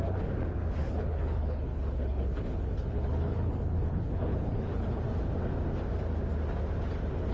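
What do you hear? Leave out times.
Side-by-side UTV engine running under way on a rough dirt trail.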